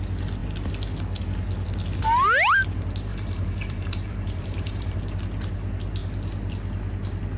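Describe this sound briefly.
Asian small-clawed otter eating blanched sea bream, with faint soft chewing ticks over a steady low hum.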